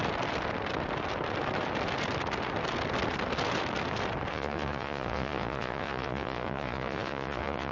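Strong wind blowing across the microphone, a steady loud rushing rumble, mixed with the wash of breaking surf.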